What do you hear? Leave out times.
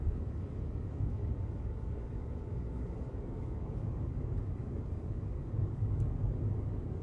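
Volkswagen Vento TSI heard from inside the cabin while driving at city speed: a steady low rumble of engine and road noise.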